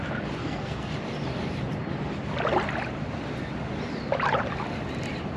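River water running and lapping steadily, with two brief splashes, about three and four and a half seconds in.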